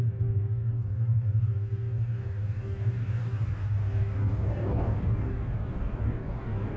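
Cinematic intro soundtrack: a deep, steady rumbling drone under a few held tones, with a whooshing swell building about three seconds in and peaking a little later.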